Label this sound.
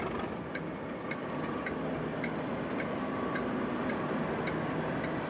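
diesel locomotive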